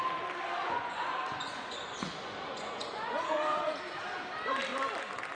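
Basketball dribbled and bouncing on a hardwood gym court during a game, among the voices of players and spectators in the hall.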